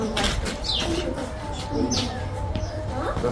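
Small birds chirping, short high notes that drop in pitch, about one a second, under quiet voices talking.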